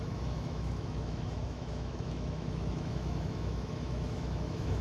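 Steady low rumble of a semi-truck's engine and road noise heard from inside the cab while driving.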